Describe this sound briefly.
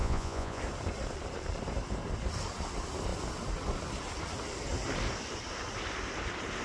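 Storm wind buffeting the microphone.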